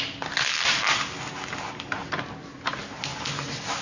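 A diamond-painting canvas and its protective cover sheet rustling and crinkling as they are lifted and smoothed flat by hand. The loudest rustle comes about a second in, followed by lighter crackles and strokes.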